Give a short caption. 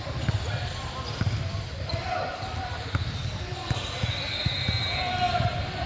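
Basketball dribbling on a hardwood gym floor, with players' and spectators' voices echoing around a large hall.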